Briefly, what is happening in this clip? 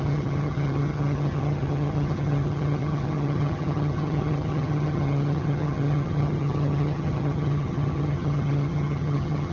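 Helicopter engine and rotor heard from inside the cabin, a loud steady hum with a strong low drone, running unchanged as the helicopter climbs after take-off.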